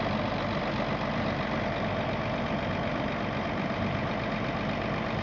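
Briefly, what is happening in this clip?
2001 John Deere 9400 4WD tractor's 12.5L diesel engine idling steadily, with no change in speed.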